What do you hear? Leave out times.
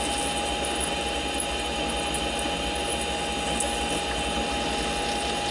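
Mini lathe running steadily with a constant whine while a parting blade slowly cuts off a 1-1/4 inch 1018 steel rod.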